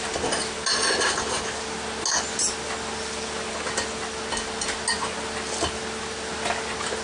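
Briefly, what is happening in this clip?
Cutlery clinking and scraping against plates now and then.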